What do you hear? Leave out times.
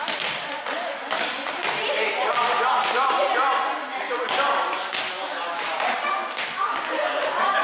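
A volleyball being struck and bouncing off the gym floor, with many sharp smacks at irregular intervals, over the overlapping, unworded chatter and calls of the players.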